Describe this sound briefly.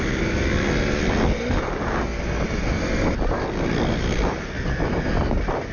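Honda CRF300L's single-cylinder four-stroke engine running as the motorcycle is ridden along a dirt trail, its pitch rising and falling with the throttle.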